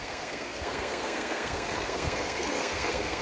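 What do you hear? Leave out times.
Shallow river rushing over a rocky bed.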